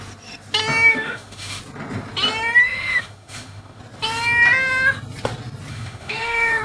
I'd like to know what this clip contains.
Sound effects > Animals
Recording cat calls from mobile
Cat, Animal, Growl